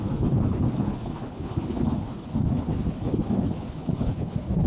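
Low rumble of thunder, rolling and swelling and fading in waves.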